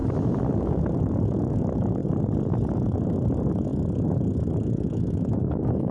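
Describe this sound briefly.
Steady wind rumble on the microphone of a moving bicycle, mixed with the low rolling noise of the ride.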